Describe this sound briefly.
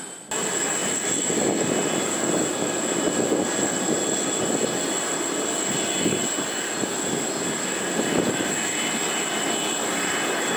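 Boeing 777-200LR's GE90 turbofan engines running steadily at low power as the airliner rolls out and taxis after landing, with a thin steady high tone over the rumble.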